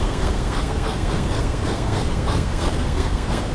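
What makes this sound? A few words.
hedgehog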